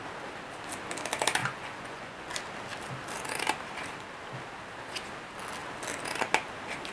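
Kitchen scissors snipping the fins off a mackerel: faint, irregular snips and clicks.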